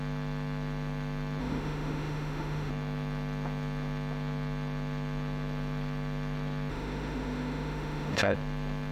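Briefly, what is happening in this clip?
Steady electrical mains hum, a buzzing stack of pitched tones.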